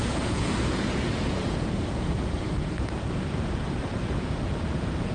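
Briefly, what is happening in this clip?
Steady rushing of river rapids, a continuous even wash of water noise.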